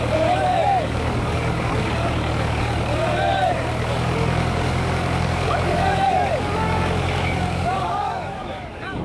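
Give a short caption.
Tractor diesel engine idling steadily while a crowd's voices and shouts rise and fall over it.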